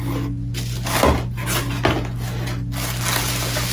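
Packaging rustling and crinkling as a pre-cut parcel is opened and a bubble-wrapped item is handled, with a sharp knock about a second in and a lighter one about two seconds in.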